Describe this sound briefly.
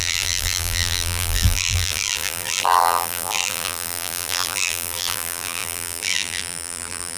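Wild birds calling in a flooded field.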